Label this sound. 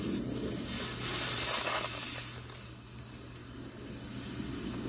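smoke bomb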